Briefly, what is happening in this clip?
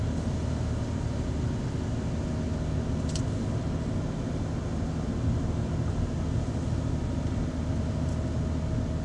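A car driving, heard from inside the cabin: a steady low drone of engine and tyre noise with a faint engine hum that drifts slightly in pitch.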